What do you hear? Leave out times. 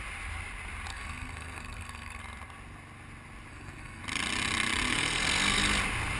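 A Honda XRV750 Africa Twin V-twin engine running under way, with a steady rush of wind noise over the microphone.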